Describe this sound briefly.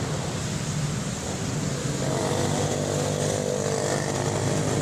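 Street traffic with motorcycle engines running.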